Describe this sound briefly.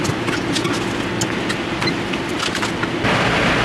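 Scattered light clicks and clinks of small objects being handled.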